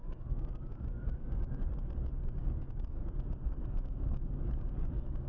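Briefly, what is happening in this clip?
Steady low rumble of a vehicle driving at speed, heard from inside the vehicle.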